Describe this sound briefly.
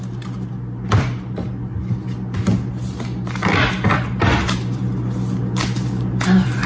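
An oracle card deck being shuffled and handled.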